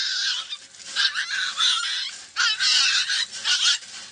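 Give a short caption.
Puppy squealing and crying over and over in high, wavering cries while being bathed under water pouring from a hand pump.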